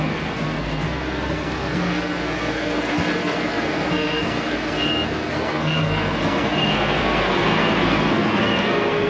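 Truck diesel engine running at low speed while it manoeuvres a semi-trailer, with a reversing alarm starting about four seconds in and beeping steadily, about eight high beeps a little under a second apart.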